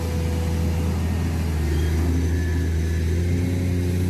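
Komatsu PC210 hydraulic excavator's six-cylinder diesel engine running steadily, heard close up as an even low hum.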